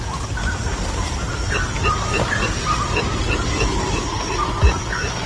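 Tropical rainforest ambience: a steady hiss with a faint high insect hum. From about one and a half seconds in, a short chirp repeats about three times a second, and other short calls come and go.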